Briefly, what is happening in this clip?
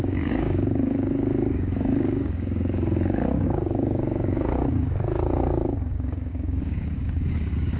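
Single-cylinder four-stroke dirt bike engine running on a trail ride, its revs rising and falling with the throttle.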